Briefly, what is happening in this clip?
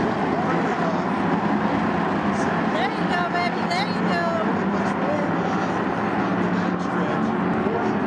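A pack of bomber-class short-track stock cars running laps on an oval, a loud, continuous din of engines whose pitch rises and falls as cars come through the turns and pass by.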